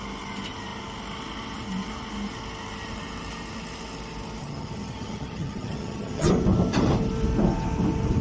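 Hydraulic hay baler's power unit running with a steady hum. About six and a half seconds in, a louder, irregular rattling clatter starts and lasts about three seconds as straw is loaded into the chamber.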